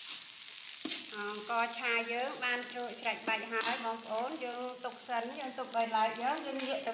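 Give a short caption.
Rice with garlic sizzling in oil in a metal wok as a metal spatula scrapes and turns it over and over.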